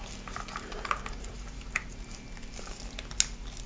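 Small clicks and soft rustling from a battery pack and its wires being handled and pushed into place in a plastic RC crawler chassis, with one sharper click a little before the end.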